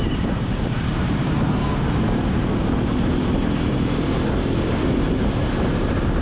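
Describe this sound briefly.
Steady rumble of a vehicle moving along a road, with traffic noise and wind buffeting the microphone.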